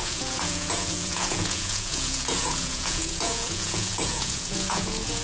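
Metal spoon stirring and scraping chopped ginger and dried red chillies in an aluminium kadai, frying in a little sesame oil over a steady sizzle, with sharp scrapes against the pan about twice a second.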